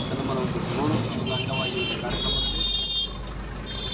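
Road traffic: vehicle horns honking, a few short toots and then a longer blast about halfway through, with another starting near the end, over the low rumble of a passing vehicle's engine.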